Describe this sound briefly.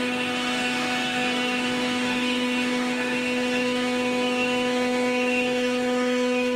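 CNC router spindle running at speed while its cutter grooves a drywall panel: a steady high whine over the rasp of the cut.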